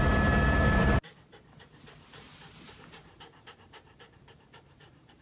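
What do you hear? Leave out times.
Helicopter engine and rotor noise heard from inside the cockpit in flight.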